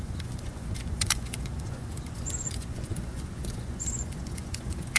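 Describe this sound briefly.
Scattered small clicks and crackles of charcoal being scraped and crumbled into a clay pot of melting resin, over a steady low rumble.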